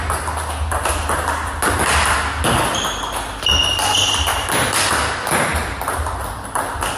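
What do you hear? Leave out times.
Table tennis balls struck by rackets and bouncing on the table in a quick, continuous series of sharp clicks, as in a multiball drill.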